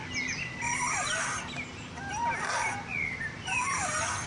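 Playground swing chains squeaking in rhythm with the swing: a rising-and-falling squeal with a scraping rasp on each pass, about every second and a half.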